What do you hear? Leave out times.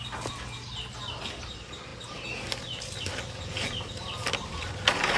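Chickens clucking and birds chirping in short calls throughout.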